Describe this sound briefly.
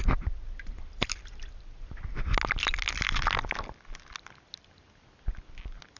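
Water sloshing and gurgling in an ice-fishing hole, heard through an underwater camera's housing, stirred up by a bass at the hole. Scattered knocks and bumps.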